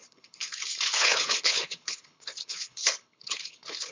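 Plastic wrapper of a 2017-18 Upper Deck hockey card pack being torn open and crinkled by hand: a longer tearing rustle in the first couple of seconds, then a series of short crackles as the wrapper is pulled off and crumpled.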